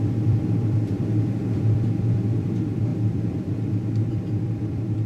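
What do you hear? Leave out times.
Boeing 777-200ER cabin noise on descent: the steady drone of the engines and rushing air, heard at a window seat in the forward cabin.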